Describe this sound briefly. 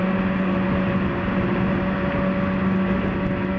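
Motorcycle engine running at a steady cruising speed, its pitch held constant, under a haze of wind and road noise.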